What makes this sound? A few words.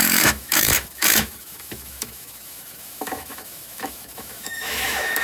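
impact driver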